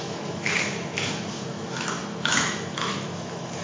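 Fillet knife drawn along a coho salmon's backbone, cutting through the rib bones in about five short scraping strokes.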